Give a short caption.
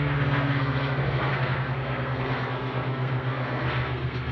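Propeller aircraft engine running steadily, its pitch rising and falling slightly a few times, typical of a plane working over a wildfire.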